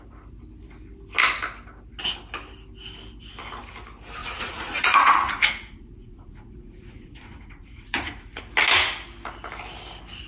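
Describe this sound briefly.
Wooden and plastic toy pieces clacking and knocking together in scattered, irregular taps as a ring-stacking toy is handled, some knocks with a short ringing.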